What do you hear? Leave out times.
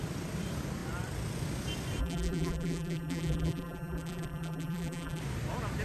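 Steady low rumble of busy city road traffic, with motorbikes and cars passing close by, and people talking at intervals over it.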